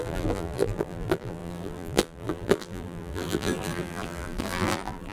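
Plastic tub of small car clips and screws being handled and put back on a cluttered workbench: irregular clicks and knocks, the two sharpest a little over one and a half seconds in, half a second apart.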